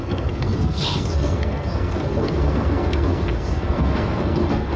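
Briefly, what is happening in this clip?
Keihan electric train heard from inside the leading car, running with a steady low rumble as its wheels click over pointwork, growing slowly louder as it gathers speed.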